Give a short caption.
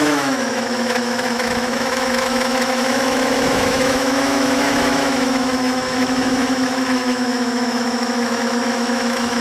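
Brushless motors and propellers of a 6-inch FPV quadcopter whining steadily in flight, heard through its onboard camera.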